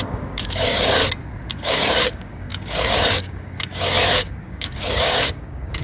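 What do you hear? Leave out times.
Round file rasping across the cutters of a .325-pitch chainsaw chain.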